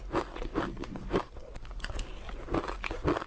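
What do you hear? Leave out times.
Ice chunks being bitten and chewed: rapid, continuous crunching and cracking of ice between the teeth, which the uploader calls squeaky and crunchy.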